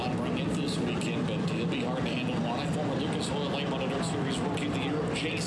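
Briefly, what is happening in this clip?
Dirt late model race cars' V8 engines running around the track at a steady pace, with indistinct voices over them.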